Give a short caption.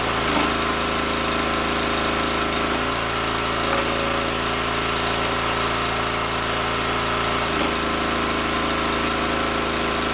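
Small gas engine of a Wolfe Ridge hydraulic log splitter running steadily.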